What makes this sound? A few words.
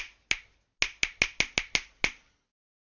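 drum sample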